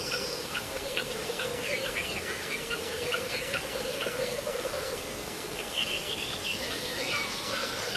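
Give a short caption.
Black grouse cocks lekking: a continuous bubbling, cooing rookoo chorus that wavers in pitch without a break. Small songbirds sing in short high phrases over it.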